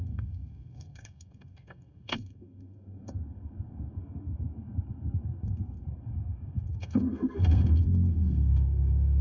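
Car keys jangling and clicking on their ring as the key is worked in the ignition. About seven seconds in, the starter cranks briefly and the car engine catches, settling into a steady low idle.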